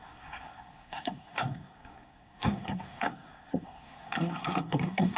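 A clear plastic fuel tank being worked out of a model airplane's fuselage by hand: scattered clicks and knocks, the loudest about two and a half seconds in, then a quick run of clicks and rubbing near the end.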